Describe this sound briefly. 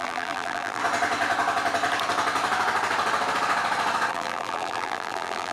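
2022 Kawasaki KLR 650 Adventure's single-cylinder engine, recorded loud and close.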